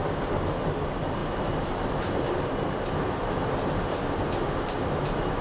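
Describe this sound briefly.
SEPTA Silverliner V electric commuter train running at speed.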